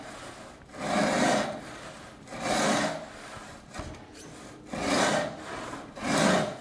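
Roubo-style frame saw resawing a walnut board by hand: slow, even rasping strokes, about one every second and a half. The cut is nearly through, with the kerfs from the two faces about to meet.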